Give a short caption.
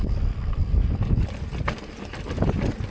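Mountain bike riding down a rocky dirt trail: tyres rolling over rock and dirt with knocks and rattles, and wind rumbling on the microphone.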